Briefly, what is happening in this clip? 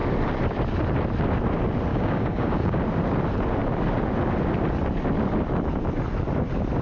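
Wind rushing over the action camera's microphone while riding an electric mountain bike on a dirt trail, mixed with tyre rumble and rattle from the bike.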